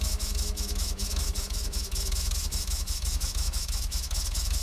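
1952 Fordson E83W's side-valve four-cylinder engine running unevenly after years laid up; it is plainly not happy, not yet smoothed out.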